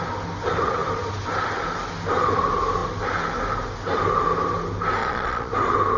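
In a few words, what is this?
breathing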